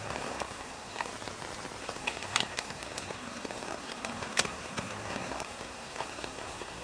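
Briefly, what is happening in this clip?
Steady rain pattering on a tent roof.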